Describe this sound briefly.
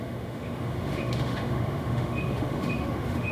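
Vending machine keypad beeping as its buttons are pressed.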